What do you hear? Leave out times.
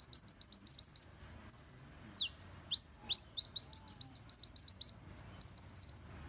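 Van Hasselt's sunbird (purple-throated sunbird) singing.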